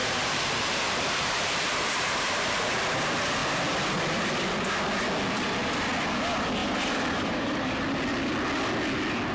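Boeing 787 Dreamliner's twin Rolls-Royce Trent 1000 turbofan engines at takeoff power as the airliner climbs out overhead: loud, steady jet noise, its high end thinning near the end as the plane moves away.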